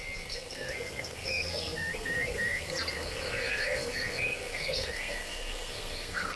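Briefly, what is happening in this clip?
Lekking male black grouse: a steady, continuous bubbling chorus.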